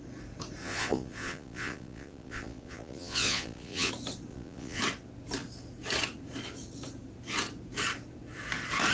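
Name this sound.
RC crawler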